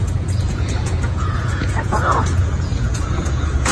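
Hens clucking softly, two short calls in the first half, with a sharp knock just before the end.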